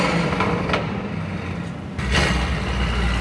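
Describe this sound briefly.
Brabus GLE 900 Rocket's twin-turbo 4.5-litre V8 revving up with a rising pitch, a few sharp cracks.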